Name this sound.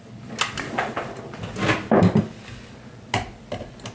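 nail gun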